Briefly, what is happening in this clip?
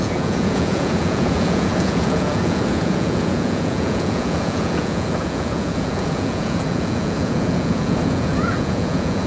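Cabin noise of an Airbus A380-861 taking off, heard at a window over the wing: its four Engine Alliance GP7200 turbofans at takeoff thrust over a steady rumble, as the aircraft rolls down the runway and lifts off.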